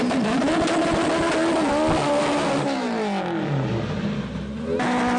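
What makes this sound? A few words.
car engine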